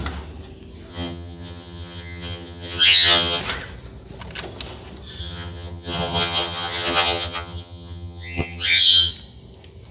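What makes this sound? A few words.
budgerigar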